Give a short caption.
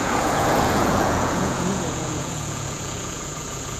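Vehicle engine idling steadily.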